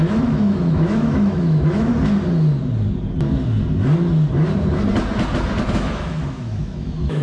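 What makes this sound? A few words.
car engine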